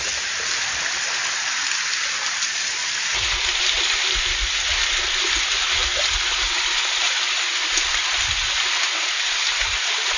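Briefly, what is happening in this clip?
Water from a thin waterfall splashing down a rock face.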